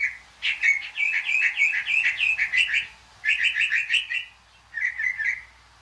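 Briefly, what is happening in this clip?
Songbirds chirping in quick phrases of short, high notes, broken by brief pauses.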